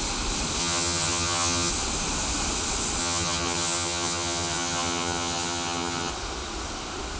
Beermannstr., garden entrance near houses, night ambience, wind, city hum and passing train
(Sony PCM D50, DPA4060)